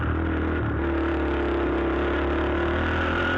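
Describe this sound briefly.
Motocross dirt bike engine, loud and continuous, revving up and dropping back again and again as it is ridden hard around the track.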